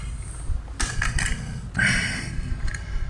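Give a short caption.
Aluminium foil crinkling and rustling in irregular bursts as pizza slices lying on it are pulled apart by hand.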